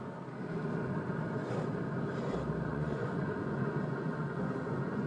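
Steady mechanical hum with a low rush, growing a little louder about a second in, with a few faint light knocks around the middle.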